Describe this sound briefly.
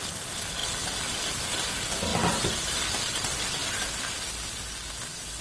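Sliced shallots and garlic sizzling in hot oil in a metal wok while being stirred with wooden chopsticks.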